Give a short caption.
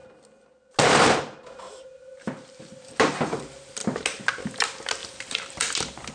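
Plastic soap-batter pitchers and utensils being handled on a stainless steel worktable.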